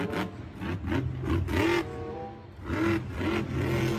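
Monster truck's supercharged V8 engine revving hard in repeated rising and falling surges as the truck launches off a dirt ramp, with a brief drop in level about two and a half seconds in.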